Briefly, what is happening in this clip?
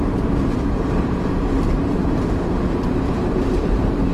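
Inside the cab of a VW Worker 15-180 4x4 truck cruising at highway speed: the diesel engine runs at a steady pitch under a constant rumble of tyre and road noise.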